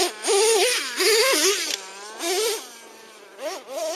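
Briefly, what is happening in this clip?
Traxxas T-Maxx nitro RC truck's modified 3.3 engine with a drilled-out resonator pipe, a high buzz revving up and down in repeated bursts as the truck is driven, rising and falling in loudness as it moves about.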